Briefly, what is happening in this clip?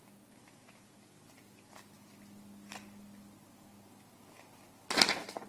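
Rubik's cube being turned by hand: faint scattered plastic clicks as the layers rotate, with a louder short clatter late on, over a quiet steady room hum.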